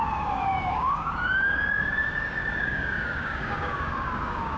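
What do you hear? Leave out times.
A siren wailing.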